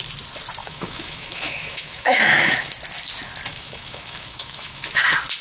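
Wet mouth sounds of children eating jello straws: close-up slurping, sucking and lip smacking, made up of many small clicks, with one louder slurp about two seconds in.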